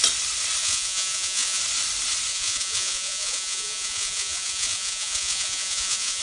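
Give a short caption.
Grated carrots sizzling in butter in a metal saucepan as a metal spoon stirs them: a steady frying hiss with a few light clinks of the spoon on the pan.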